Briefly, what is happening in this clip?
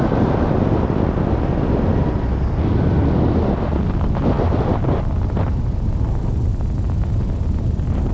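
Single-engine light airplane's piston engine and propeller running steadily at low power on final approach, with wind on the microphone.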